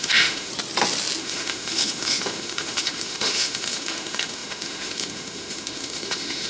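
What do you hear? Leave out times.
Fish sizzling on a wire grill over glowing charcoal in a clay stove, with a steady crackle.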